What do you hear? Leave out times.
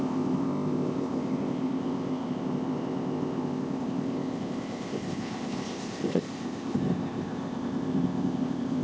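Kittens purring close to the microphone: a continuous, rapidly pulsing rumble.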